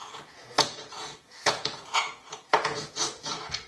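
A kitchen knife chopping dark chocolate on a glass chopping board. The blade hits the board in several sharp knocks at uneven intervals, with scraping between them.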